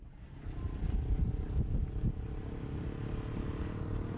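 Loud, uneven low rumble of wind buffeting the microphone, with a steady engine hum beneath it.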